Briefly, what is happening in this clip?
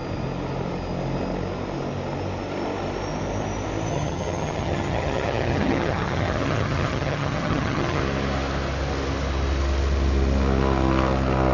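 Air Tractor firefighting plane taxiing with its turboprop engine running: a high turbine whine over the drone of the propeller.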